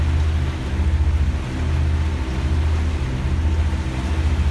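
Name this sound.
boat engine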